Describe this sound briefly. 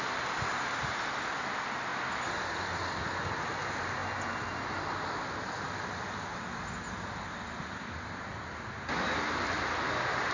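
Steady hum of road traffic.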